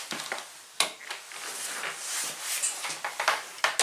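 Irregular knocks and clicks with rustling as a person moves through a doorway carrying a handheld camera: handling and movement noise, with a cluster of sharper knocks near the end.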